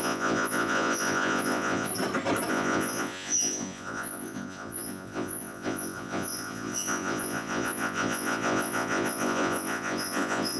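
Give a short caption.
A 19th-century Joubert Tiersot treadle-powered scroll saw cutting a thin wooden board: the blade strokes up and down through the wood.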